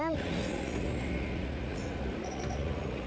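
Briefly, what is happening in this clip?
Motorcycle riding through city traffic.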